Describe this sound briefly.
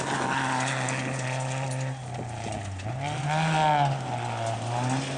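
Dacia Logan rally car's engine revving hard at full throttle, its pitch climbing and dropping again and again with gear changes and lifts off the throttle.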